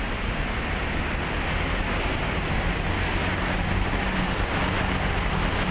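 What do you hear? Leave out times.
Heavy typhoon rain pouring down in a steady hiss.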